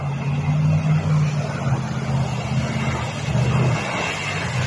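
Off-road SUV engine running steadily as the vehicle drives along a muddy dirt track.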